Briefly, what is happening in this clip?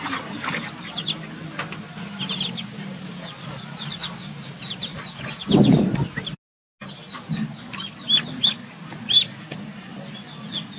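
Ducklings peeping in short, high, repeated cheeps, with water splashing and sloshing in a metal basin.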